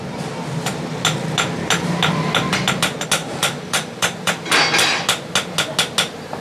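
Hand hammer striking steel tongs on an anvil in a quick, steady run of sharp blows, about four a second. The blows start a little under one and a half seconds in and stop near the end, with one rougher, longer clatter about four and a half seconds in.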